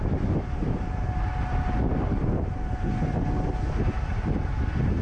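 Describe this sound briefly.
Wind buffeting the microphone over the steady drone of a Gleaner S77 combine harvesting corn across the field, its machine whine swelling and fading as it works.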